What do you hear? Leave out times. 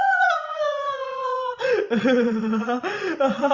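A person laughing hard in a high voice.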